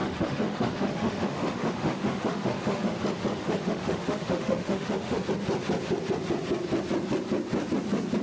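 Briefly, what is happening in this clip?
New Zealand Railways Ab class 4-6-2 steam locomotive working hard.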